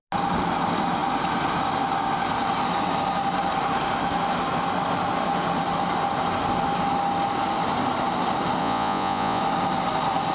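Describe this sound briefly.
Small animal-feed pellet production line running.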